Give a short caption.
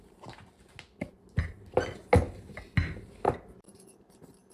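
Wooden rolling pin rolling dough on a silicone baking mat over a countertop.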